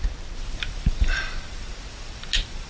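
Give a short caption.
Scattered small metallic clicks and taps of a Luger P-08 pistol's parts as the barrel and receiver assembly is worked forward on the frame by hand.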